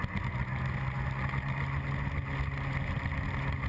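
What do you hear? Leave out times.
Suzuki SV650 90-degree V-twin racing engine at high revs, its pitch rising and falling again and again as it is run up through the gears and backed off for corners.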